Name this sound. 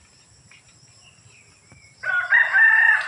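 rooster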